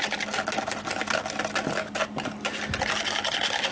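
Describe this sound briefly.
Wire whisk beating batter by hand in a plastic mixing bowl, the wires clicking rapidly against the bowl.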